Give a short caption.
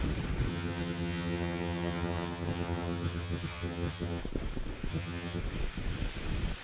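Wind rushing over the microphone with a steady hiss of skis sliding through deep snow on a downhill run.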